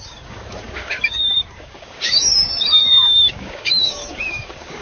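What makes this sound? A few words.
gull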